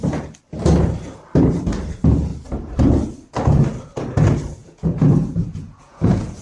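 Footsteps going down a staircase, a steady series of heavy steps at a little over one a second.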